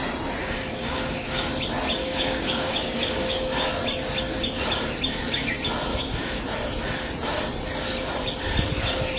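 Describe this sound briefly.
Steady high-pitched insect chorus with a short chirp repeating over and over through it.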